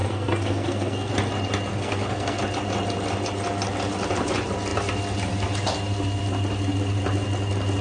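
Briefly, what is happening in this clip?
Motor-driven meat grinder running with a steady mechanical hum, with a fine crackle as it crushes chocolate sandwich cookies into crumbs.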